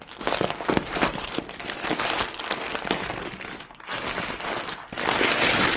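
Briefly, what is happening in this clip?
Hands unwrapping a parcel wrapped in white paper: crinkling and rustling of tissue paper.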